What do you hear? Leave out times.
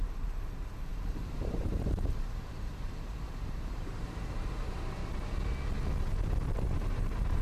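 Low wind buffeting on the microphone and road rumble from a slowly moving car.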